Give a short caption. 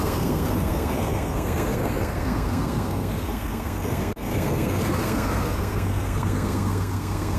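Small waves breaking and washing up a pebble shore.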